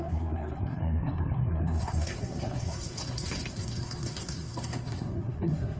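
Lye water running from a plastic valve at the base of an ash-filled bucket and trickling into a plastic jug, starting about one and a half seconds in, over a steady low background rumble.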